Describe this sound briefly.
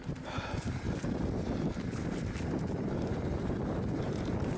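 YT Capra enduro mountain bike riding a dirt trail: steady tyre and trail noise with a scatter of small clicks and rattles from the bike over bumps, and wind buffeting the camera microphone.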